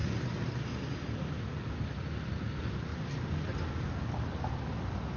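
Road traffic on a busy city street: a steady low rumble of passing motor vehicles.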